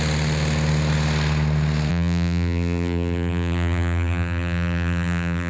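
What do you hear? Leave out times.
Propeller aircraft engine running at steady high power, loud, with airflow hiss.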